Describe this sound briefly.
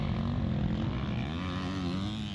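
Several motocross dirt bike engines revving on the track, their pitch rising and falling over and over as they accelerate and back off.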